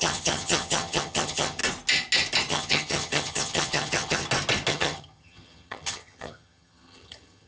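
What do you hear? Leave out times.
Hammer tapping a disc of 1.2 mm copper sheet round a former held in a vise, working a flange onto a boiler end plate; the copper is still a bit hard. Scattered taps.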